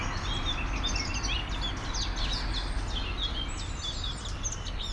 Ponte di Legno sul Livergon, Località Santa Giustina, Schio VI, Italia - a bridge between the woods and the traffic
a bridge between the woods and the traffic: the recording of a short spring morning walk.